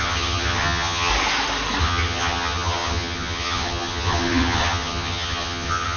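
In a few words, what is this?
bath water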